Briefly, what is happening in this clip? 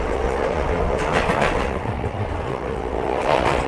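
ICF passenger coach running along the track, heard from on board: a steady rumble of wheels on rail with the clickety-clack of rail joints.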